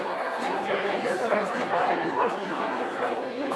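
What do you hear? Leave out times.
Congregation chatting: many overlapping conversations at once, a steady hubbub of voices with no one voice standing out.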